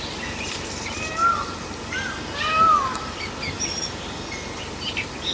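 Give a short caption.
Forest birds calling.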